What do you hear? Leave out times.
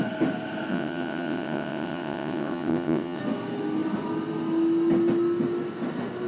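Inside the car of a JR East E233-0 series electric multiple unit pulling away: the inverter and traction motors whine, with several tones rising in pitch as the train gains speed.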